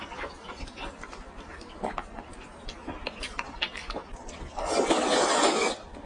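Close-miked eating of spicy fried noodles: wet chewing and lip smacks with light clicks of chopsticks against the bowl, then one loud slurp of noodles about four and a half seconds in, lasting about a second.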